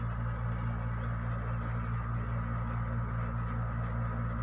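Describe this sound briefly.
Steady low machine hum with a few fixed tones above it.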